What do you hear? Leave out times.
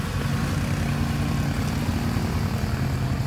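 Suzuki King Quad 750 ATV's single-cylinder engine running steadily under load as it wades through deep mud water.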